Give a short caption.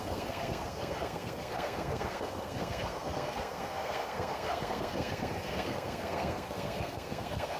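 Moving motorcycle's ride noise: wind buffeting the microphone over a steady drone of engine and tyres on the road.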